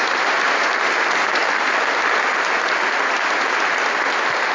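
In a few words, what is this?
applause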